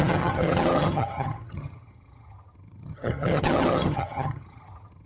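Two roars in the manner of the MGM lion logo: one that fades out about one and a half seconds in, and a second starting about three seconds in and fading away.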